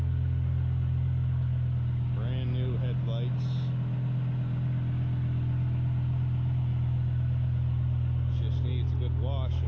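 BMW E60 M5's 5.0-litre V10 idling steadily through a straight-piped exhaust, a low even drone.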